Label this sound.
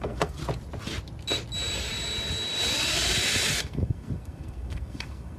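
cordless drill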